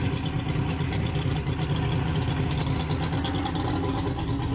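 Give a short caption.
The boat's 2003 Mercury 200 XL Saltwater 2.5L two-stroke V6 outboard running steadily at a constant speed.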